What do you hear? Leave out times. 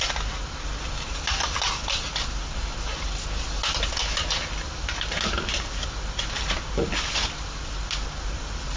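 Hard plastic toy doctor-kit pieces handled.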